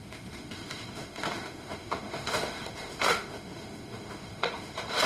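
Small clicks, taps and rustles of vinyl toy figures and their cardboard boxes being handled and set on a table, with a sharper knock about five seconds in.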